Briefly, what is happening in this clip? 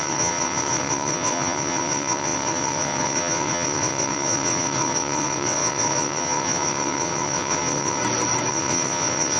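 Milling machine cutting a metal shaft with a small end mill, a steady high-pitched squeal from the cutter on the metal over the machine's running noise.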